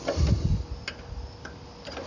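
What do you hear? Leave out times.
A wrench clicks and scrapes against the oil-fill plug of a cast-iron Kohler engine as the plug is loosened and unscrewed.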